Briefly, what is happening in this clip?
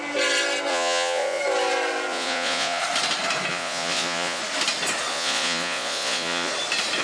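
CSX freight locomotive's air horn sounding a chord for the grade crossing.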